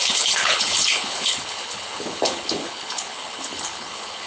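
Gram-flour-battered potato fingers sizzling in hot deep-frying oil in an aluminium kadai as they are dropped in. The hiss and crackle are loudest for the first second or so, then settle to a steady sizzle with scattered pops.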